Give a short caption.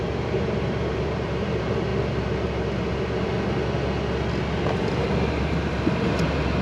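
Steady cockpit noise of a Pilatus PC-24 at ground idle: the running left engine and the cabin air system hum evenly, heard from inside the cockpit.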